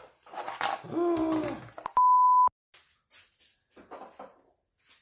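Censor bleep: a single steady high-pitched tone about half a second long, the loudest sound here, coming in right after a man's words about two seconds in and cutting off suddenly, covering a swear word.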